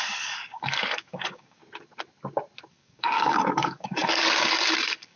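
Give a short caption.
Cola sucked through a plastic straw from a large paper fountain-drink cup: short sips.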